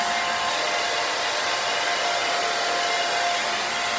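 Hand-held hair dryer running steadily: an even rush of air with a constant motor whine over it.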